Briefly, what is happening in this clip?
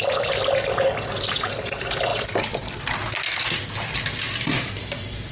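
Titanium dioxide mix being tipped from a small cup into a plastic jug of cold-process soap batter: a liquid pouring and splashing sound, with a few light knocks.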